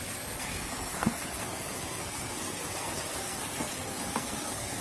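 Shallow forest stream running over rocks, a steady wash of water, with one sharp knock about a second in.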